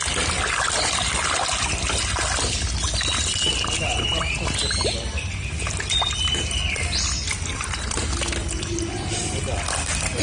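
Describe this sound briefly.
Hands squelching and slopping through thick, wet pond mud: irregular wet sucking and splashing sounds as the mud is groped through for fish.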